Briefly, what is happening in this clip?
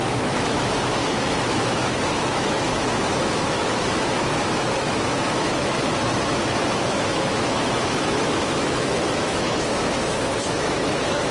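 Rotogravure printing machine running while printing plastic film: a loud, steady mechanical noise that holds the same level throughout.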